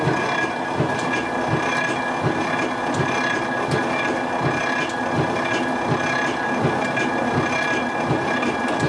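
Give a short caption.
Gear-driven machinery of a traditional walnut oil mill running steadily.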